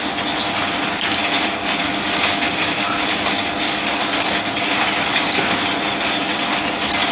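Eating by hand: fingers mixing rice and chicken curry on a plate and chewing, with a few short sharp clicks, over a steady background hiss and hum.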